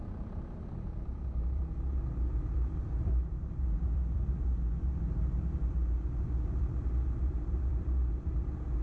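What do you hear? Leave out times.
Volkswagen Amarok pickup driving on an off-road course: a steady low engine rumble whose note rises and falls a little as the throttle changes.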